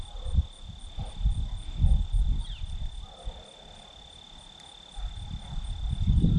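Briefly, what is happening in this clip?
A steady high-pitched insect drone.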